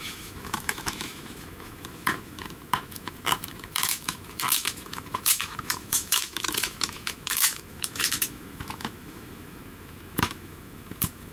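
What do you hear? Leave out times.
Blu-ray packaging being handled and unwrapped: irregular crinkling and tearing of plastic wrap.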